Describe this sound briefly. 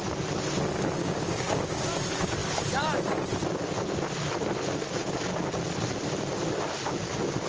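Loud, steady wind buffeting the microphone over rushing, splashing water, from a camera riding low on a tube towed at speed behind a boat.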